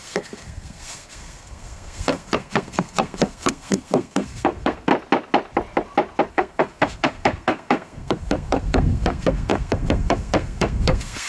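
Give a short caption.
Large kitchen knife chopping boiled potatoes on a wooden cutting board: a few single knocks.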